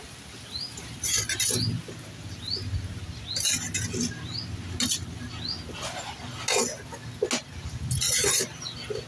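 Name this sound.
spatula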